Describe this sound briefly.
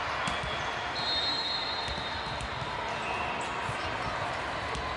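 Busy gymnasium din: a steady murmur of voices, with balls bouncing on the hardwood floor as scattered low thuds and occasional high squeaks of sneakers on the court.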